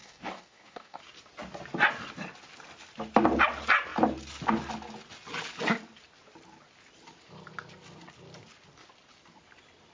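Australian Shepherd puppies and an adult Australian Shepherd playing, with a flurry of short barks and yaps between about two and six seconds in, then quieter play noises.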